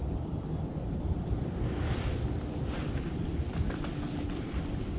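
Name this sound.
animal call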